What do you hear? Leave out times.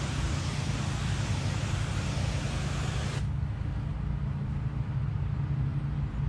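Pressure washer wand spraying water against a brick wall: a steady hiss of spray over the hum of the pressure washer's engine.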